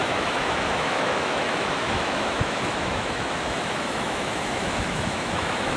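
Sea surf breaking and washing up a sandy beach: a steady rushing, with wind buffeting the microphone.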